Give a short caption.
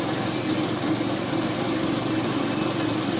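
Mini compost shredder running with a steady drone.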